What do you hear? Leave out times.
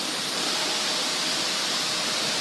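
Steady, even hiss of classroom room noise.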